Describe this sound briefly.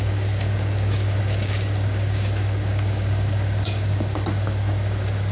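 A pot of water spinach boiling on a gas stove under a steady low hum.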